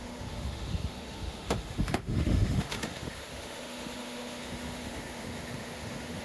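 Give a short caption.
Toyota Corolla Verso's 1.6-litre four-cylinder petrol engine idling steadily, heard up close in the open engine bay.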